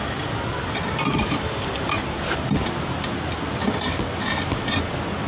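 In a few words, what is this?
metal tools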